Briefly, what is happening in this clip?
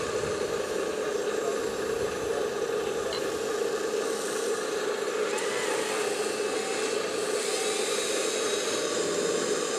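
Radio-controlled scale construction machines at work: the steady whine of a model excavator's and loader's electric drive motors, with higher whines that shift in pitch as the excavator swings and moves its arm.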